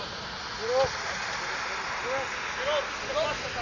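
Players calling out short shouts across an outdoor mini-football pitch, several brief calls a second or so apart, over a steady background hiss.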